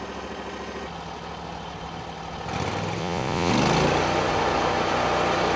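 Portable band sawmill's gas engine idling steadily, then revving up about three seconds in and running at high speed, louder, as the mill is throttled up for a cut.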